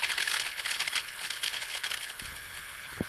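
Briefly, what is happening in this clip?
LEGO Power Functions shredder running.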